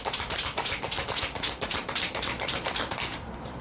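Deck of tarot cards being shuffled in the hands: a rapid run of papery clicks and flicks that stops a little over three seconds in.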